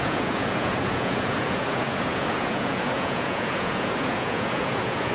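Steady rush of water foaming and churning along the hull of a moving cruise ship.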